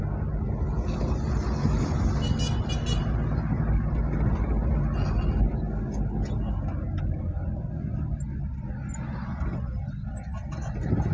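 Steady low rumble of engine and road noise heard from inside a moving car, with a short, rapid high-pitched sound about two and a half seconds in.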